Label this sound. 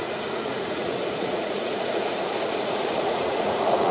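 ocean waves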